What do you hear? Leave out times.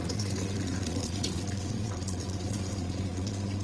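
Water pouring steadily from a saucepan, through the gap under its held lid, into a stainless steel sink: the cooking water being drained off frozen mixed vegetables.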